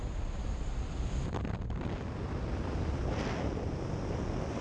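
Rushing airflow at the open door of a jump plane in flight, buffeting the camera microphone as a steady roar. It turns hissier about three seconds in, as the tandem skydivers move out into the doorway.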